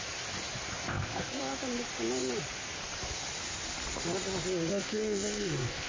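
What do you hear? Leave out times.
Steady outdoor background hiss.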